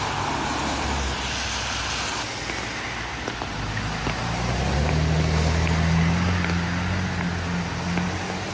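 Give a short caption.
Cars passing on a wet road, tyre hiss on the rain-soaked pavement swelling and fading with each pass, over steady traffic noise.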